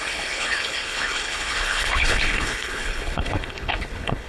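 Rushing water and a rider sliding down a water slide chute, a steady noise that grows louder about two seconds in. From then on come several sharp knocks and splashes, the strongest about three and a half and four seconds in.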